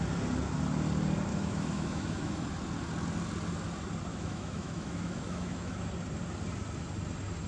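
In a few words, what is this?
road traffic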